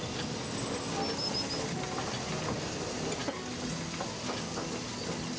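Ivatt Class 2 tank steam locomotive No. 41313 running slowly along a station platform, heard from its footplate: a steady rumble of the engine and wheels on the rails, with some clickety-clack.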